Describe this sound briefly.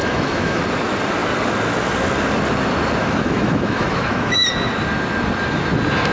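Kawasaki K-Car light-rail trolley running on curved street track.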